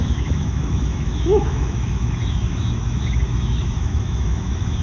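Outdoor ambience on a wooded disc golf course: faint insect and bird chirps over a steady low rumble, with one short call about one and a half seconds in.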